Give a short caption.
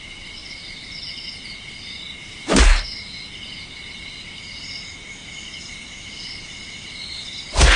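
A steady high chorus of insects chirping underneath, broken by loud sharp thumps.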